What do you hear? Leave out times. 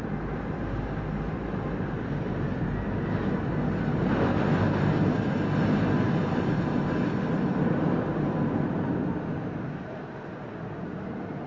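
Thames Clipper river bus's diesel engines running under way, a steady drone with a faint whine and rushing water.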